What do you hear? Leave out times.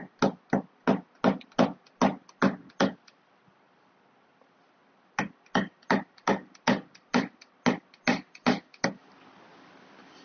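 Wooden rolling pin beating pie dough flat on a wooden board: a brief rolling rub.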